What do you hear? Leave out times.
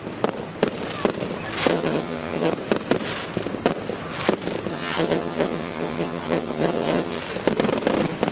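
Aerial fireworks bursting in rapid succession: a dense, continuous barrage of bangs and crackling with no pause.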